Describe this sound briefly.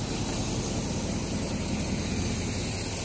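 1967 car's carbureted V8 idling steadily through its exhaust.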